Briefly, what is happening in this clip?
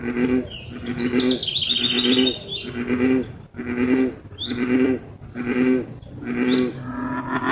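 American bullfrogs croaking.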